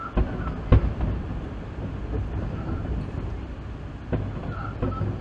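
Distant fireworks shells bursting: three sharp booms, the loudest about half a second in, over a steady low rumble.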